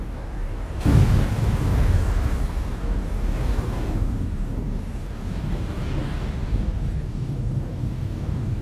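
Steady rain with a sudden thunderclap about half a second in, which rumbles away slowly over the following seconds.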